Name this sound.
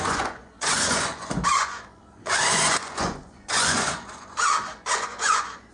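remote-control car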